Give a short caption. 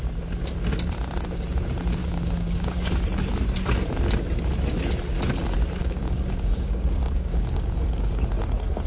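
Jeep driving a rough off-road trail: the engine runs at low revs with its note rising and falling over a heavy low rumble, with scattered knocks and rattles.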